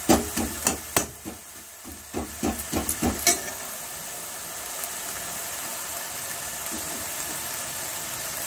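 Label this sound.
stir-frying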